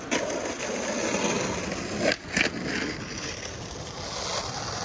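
Steady rushing, rolling noise of a bicycle ride on pavement, with two short louder bursts about two and a half seconds in.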